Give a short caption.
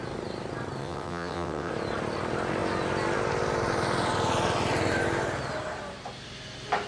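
A small motorcycle riding past.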